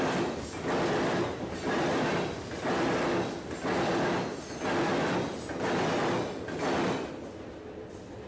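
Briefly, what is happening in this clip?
Freight train of open-top hopper cars rolling past.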